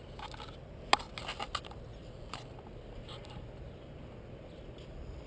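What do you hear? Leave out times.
Board wheels rolling on a concrete skatepark surface with a steady low rumble, broken by a few sharp clicks and scrapes.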